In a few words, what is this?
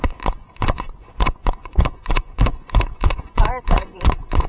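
camera mount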